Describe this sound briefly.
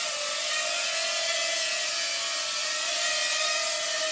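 JJRC H6D mini quadcopter's four motors and small propellers whining steadily in a low hover, the pitch wavering with throttle changes and dipping briefly a couple of times.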